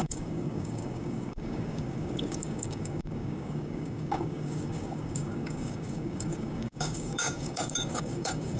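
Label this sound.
spoon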